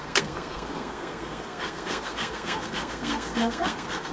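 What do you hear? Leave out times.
Honeybees buzzing around an opened wooden hive.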